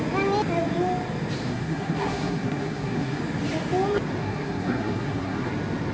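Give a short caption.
Steady low background rumble, with a few brief high vocal sounds from young children at the table.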